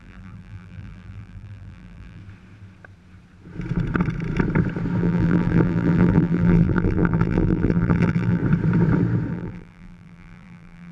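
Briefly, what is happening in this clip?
Wind rumbling over an action camera's microphone.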